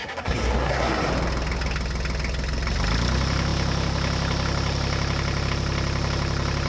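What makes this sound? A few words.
tractor engine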